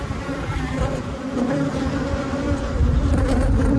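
Honeybees buzzing in a steady, even hum around an open hive. A low rumble joins in near the end.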